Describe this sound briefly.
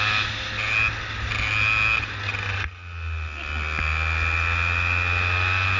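Go-kart engine heard from on board while lapping, its pitch dropping and climbing again over and over.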